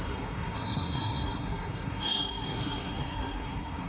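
Steady traffic noise of a busy street, a continuous low rumble with a faint steady hum, and one short louder sound a little past two seconds in.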